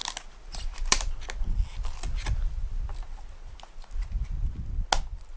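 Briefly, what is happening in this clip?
Parts of a broken Apple iPad being handled and taken apart: several sharp clicks and knocks of the casing and components over a low rumble of handling noise.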